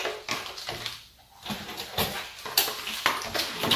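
Small car parts and a wiring harness being handled and set down on a garage floor: a string of light, irregular knocks, clicks and rustles, busier after about two seconds.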